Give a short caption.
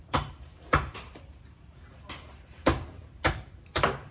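A large butcher's knife chopping through beef on a cutting table.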